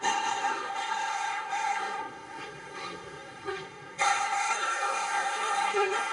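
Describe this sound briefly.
Truck horns sounding in a string of long blasts, several horns at different pitches overlapping.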